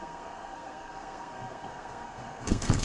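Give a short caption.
Stick-welding arc crackling from a handheld mini MMA welder tacking thin 2 mm square tube: a series of short arc strikes and bursts.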